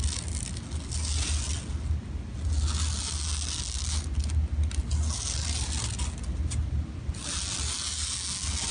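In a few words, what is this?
fingernails scratching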